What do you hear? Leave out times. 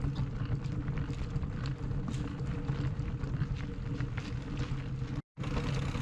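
Mountain bike rolling along a dirt and gravel trail: steady rolling noise with a low drone, and many small rattles and knocks as the bike runs over stones and roots.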